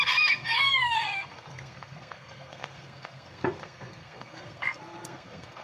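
Bantam rooster crowing once: a short, high crow of a few notes ending in a long falling note, over the first second and a half. Later comes a faint knock and a brief high chirp.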